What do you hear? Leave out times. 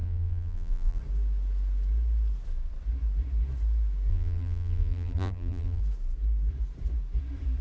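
Car reversing slowly, heard through a camera sitting on its roof: a continuous, uneven low rumble from the engine and the car's shaking carried into the roof-mounted camera.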